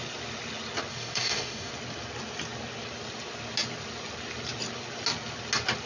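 Tikoy turon (rice-cake spring rolls) deep-frying in a pan of oil: a steady sizzle with sharp pops of spattering oil scattered through it, the loudest two close together near the end.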